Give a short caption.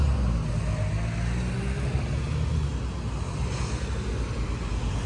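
Road traffic passing on a multi-lane street: cars and a van going by with low engine and tyre rumble.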